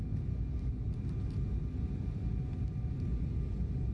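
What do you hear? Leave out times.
Steady cabin roar of a jet airliner in flight: engine and airflow noise heard from inside the cabin, with a few faint steady whining tones above the low rumble.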